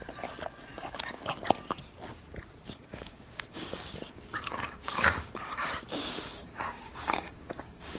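Rottweiler puppy licking and mouthing: quiet, irregular wet smacks and clicks of its mouth and tongue.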